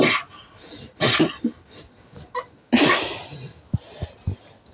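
A toddler's excited breathy shrieks and laughs during rough play, three sharp bursts that each die away quickly.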